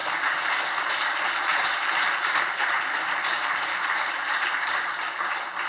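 Loud audience applause: many hands clapping in a dense, steady patter.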